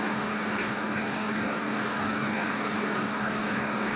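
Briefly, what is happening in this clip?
Fire engine's motor running at a steady idle, an even, unbroken hum while its turntable ladder is raised.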